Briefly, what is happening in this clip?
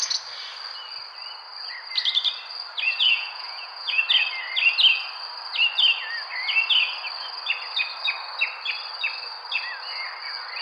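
Many small birds chirping and singing in quick, overlapping short calls over a steady background hiss with a thin, steady high-pitched drone.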